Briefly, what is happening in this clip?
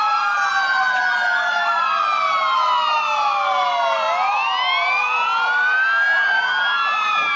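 Several fire-engine sirens wailing at once, out of step with one another, their pitches rising and falling over each other, over a faint steady low hum.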